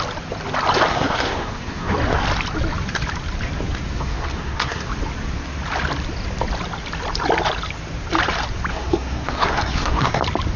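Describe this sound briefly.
Shallow stream water splashing and sloshing in repeated bursts as hands reach and move through it among the stones.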